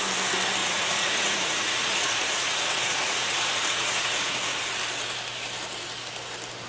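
Kato N scale Santa Fe Super Chief (F7 diesel and streamlined passenger cars) running past on its track: a steady rushing whir of the small motor and wheels on the rails over a faint low hum, fading in the last couple of seconds as the train moves away.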